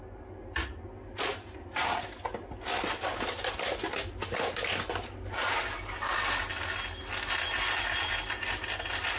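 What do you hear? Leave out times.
Whole coffee beans poured from a bag into a small ceramic bowl.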